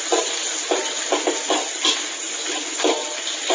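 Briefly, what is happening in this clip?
Sliced red onions sizzling in hot oil in an aluminium wok, stirred with a metal ladle that knocks and scrapes against the wok in irregular clinks.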